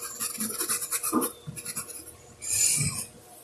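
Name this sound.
paintbrush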